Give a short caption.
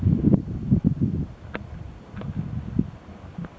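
Wind buffeting the camera microphone, a low rumble that rises and falls in gusts, with a few light clicks of handling noise.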